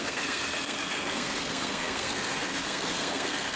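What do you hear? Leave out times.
A freight locomotive's air horn sounds three blasts at the grade crossing.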